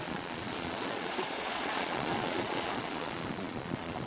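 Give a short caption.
Shallow sea water washing and lapping over shoreline rocks, a steady surging hiss of surf, with wind on the microphone.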